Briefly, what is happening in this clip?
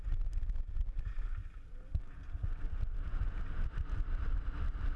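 Downhill mountain bike riding over rough dirt and gravel, heard from a camera on the rider: a steady low rumble of wind on the microphone and tyres on the trail, with frequent knocks and rattles from the bike.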